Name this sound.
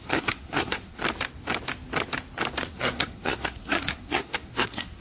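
grilling meat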